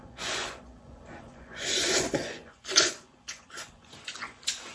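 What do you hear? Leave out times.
A mouth slurping instant noodles up from a cup off chopsticks: three slurps.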